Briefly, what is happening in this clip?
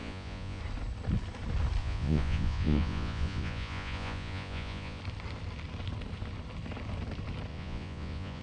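Wind buffeting the microphone of a camera riding on a moving bicycle.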